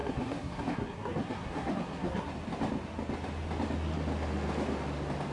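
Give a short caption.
LHB passenger coaches of an express train passing at speed, wheels clattering over the rail joints.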